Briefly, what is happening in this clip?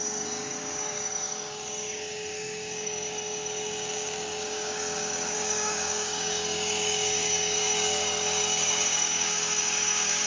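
Blade 450 3D electric RC helicopter flying low.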